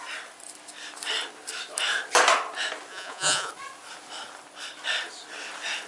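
A man breathing hard and rhythmically while exercising in thin air, a low-oxygen room set to about the oxygen level at 6,500 m, with one louder, sharper breath about two seconds in. A faint steady hum runs underneath.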